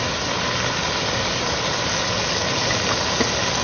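Dried anchovies with onion, tomato and eggplant sizzling in oil in a frying pan: a steady hiss.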